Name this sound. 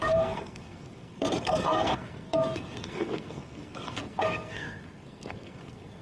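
spoon stirring pot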